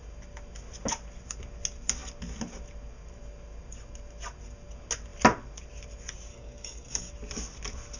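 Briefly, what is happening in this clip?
Hands handling cardstock while pulling off and pressing down small pieces of tape: scattered light clicks, scratches and paper rustles.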